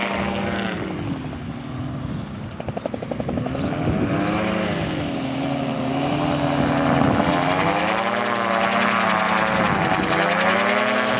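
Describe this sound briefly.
Engine and pusher propeller of an Aviomania G1sa Genesis Solo single-seat gyroplane in flight. Its pitch slides up and down as it passes and manoeuvres.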